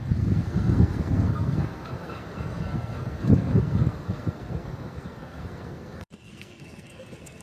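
Wind buffeting the microphone in low, gusty rumbles, loudest twice, over faint outdoor ambience. It cuts off abruptly about six seconds in, leaving a quieter background with a few faint clicks.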